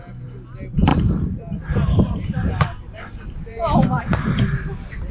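Volleyball being served and played: two sharp smacks of hands striking the ball, the first about a second in, over a steady low rumble of wind muffled by the microphone's wind cover, with a brief unclear voice near the middle.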